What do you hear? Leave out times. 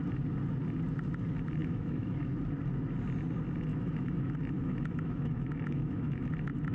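Steady wind noise buffeting the microphone of a Garmin VIRB action camera on a road bicycle riding at speed.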